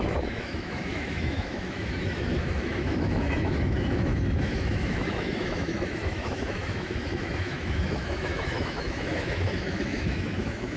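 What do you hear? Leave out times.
A BNSF train rolling past on the rails: a steady rumble of wheels on track.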